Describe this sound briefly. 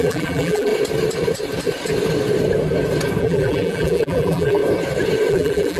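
A hand hammer strikes red-hot leaf-spring steel on a round steel post anvil in a steady run of blows as the axe head is forged. A continuous mechanical drone runs underneath.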